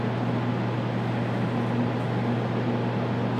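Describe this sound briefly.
Steady low mechanical hum of the room's cooling fans and air conditioning.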